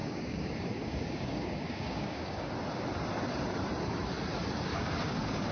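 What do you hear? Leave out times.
Small sea waves breaking and washing up over a pebble beach.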